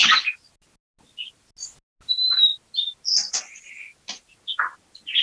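Backyard chickens giving faint, short chirps and clucks, scattered through the second half, after a brief soft noise right at the start.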